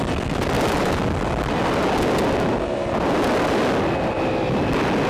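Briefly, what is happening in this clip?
Superbike engine heard onboard at track speed, revving up through the gears several times with its pitch climbing and dropping back at each shift, over a steady rush of wind.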